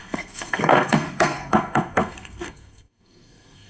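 Steel chisel cutting into a small wooden toy wheel: a quick, irregular run of about ten sharp chopping clicks. It stops abruptly about three seconds in.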